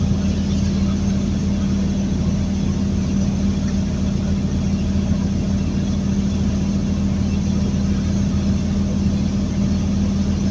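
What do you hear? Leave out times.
A truck's diesel engine drones steadily, heard from inside the cab over tyre and road noise. The truck is pulling up a grade at a constant speed.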